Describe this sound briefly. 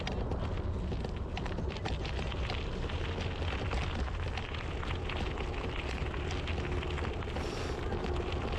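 Wind buffeting the microphone: a steady, loud low rumble with frequent crackles.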